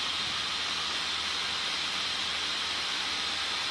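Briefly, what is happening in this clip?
A steady hiss in a Cessna 152's cockpit headset audio during cruise.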